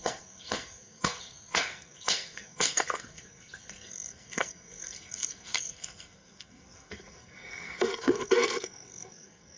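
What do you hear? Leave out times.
Hatchet chopping and splitting short firewood logs, irregular sharp strikes of the steel head biting into the wood, some of them loud, with splintering. A steady high thin tone runs underneath.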